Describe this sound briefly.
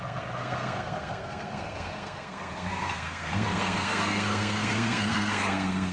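Rally cars driving hard over a gravel stage, one after another. Their engines rev high, and the pitch drops at each gear change.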